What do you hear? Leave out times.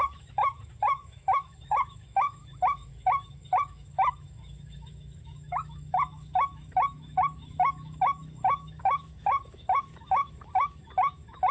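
White-breasted waterhen call.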